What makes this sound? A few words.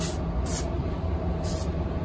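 pump sprayer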